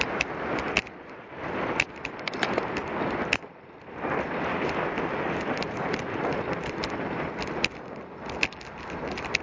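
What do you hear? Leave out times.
Wind buffeting the microphone of a bike-mounted camera on a road bicycle racing at speed: a dense steady rush broken by frequent sharp clicks and knocks.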